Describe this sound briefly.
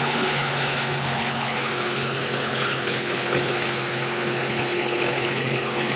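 V-8 engine of a modified garden pulling tractor revving in short blips.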